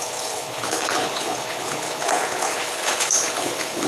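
Coffee poured into a thick cocoa, sugar and margarine mixture and stirred in: faint wet squelching and stirring with light scattered clicks, and one sharper click about three seconds in.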